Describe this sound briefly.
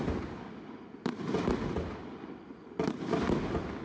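A 1-inch, 25-shot consumer firework cake firing.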